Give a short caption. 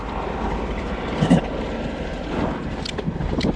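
Wind rushing over an action camera's microphone and tyre rumble from a bicycle in motion, swelling and easing, with a few sharp clicks.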